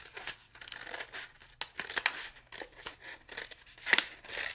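Scissors cutting through a folded paper plate: a run of uneven snips, the loudest about three and a half seconds in.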